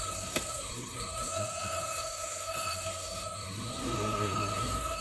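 Jeweller's rotary handpiece running with a steady high whine as its small bit cuts into a gold chain link. The pitch sags twice as the bit bites into the metal, with a rougher grinding stretch near the end. A single sharp click comes just under half a second in.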